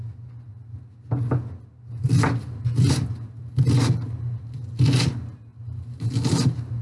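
Chef's knife chopping an onion on a cutting board: about eight firm strokes, roughly one a second, starting about a second in.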